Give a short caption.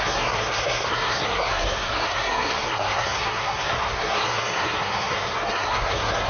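A stream's flowing water rushing steadily.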